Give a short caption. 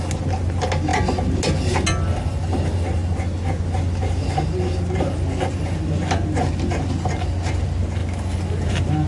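A few sharp metallic clicks and taps from hands working at a disc brake caliper's slide-pin bolt, over a steady low hum.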